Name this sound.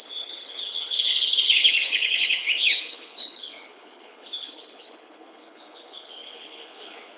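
bird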